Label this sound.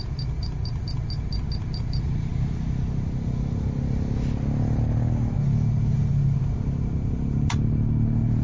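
car engine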